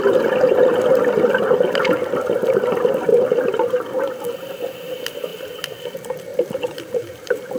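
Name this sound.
water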